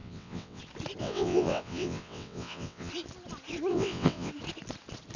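Quick running footsteps on a dirt path, with faint voices and a single sharp click a little after the middle.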